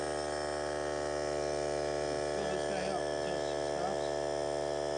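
Small Harbor Freight electric air compressor running steadily with a constant loud hum as it pumps up its little tank to full pressure.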